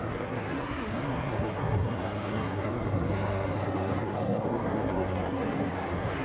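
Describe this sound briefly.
Wind rushing over the camcorder's microphone, with the wash of the sea below.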